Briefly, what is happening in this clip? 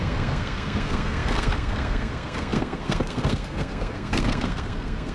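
Wind buffeting the microphone of a moving bicycle as it rides over grass and dirt, a steady low rumble. Scattered sharp knocks and rattles come from the bike jolting over bumps.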